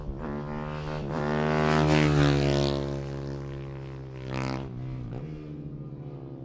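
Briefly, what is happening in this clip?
Ohvale mini bike's single-cylinder engine revving up through the gears.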